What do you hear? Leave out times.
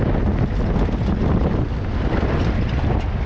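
Safari vehicle driving on a track: a steady low engine and road rumble with scattered knocks, and wind buffeting the camera microphone.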